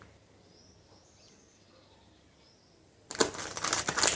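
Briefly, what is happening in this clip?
Plastic biscuit-packet wrapper crinkling as a hand handles it.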